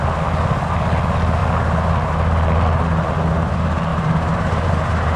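Sikorsky CH-148 Cyclone helicopter taxiing on the ground, its main and tail rotors turning and its twin turboshaft engines running steadily with a low drone.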